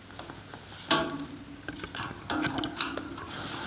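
Flat-head screwdriver prying at a brass compression olive on a copper pipe, giving a few faint, irregular metallic clicks and scrapes as the olive is split open along its sawn cut.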